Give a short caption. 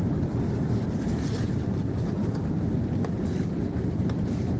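Escalator running: a steady low mechanical hum and rumble with a few light clicks.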